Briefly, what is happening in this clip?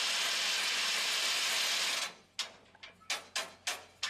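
Compressed air venting from a train's air brakes.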